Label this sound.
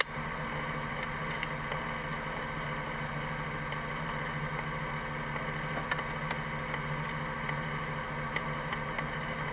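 helicopter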